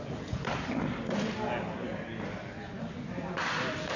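Sharp smacks of a baseball into leather gloves: two brief ones about a second in and a louder, slightly longer one near the end.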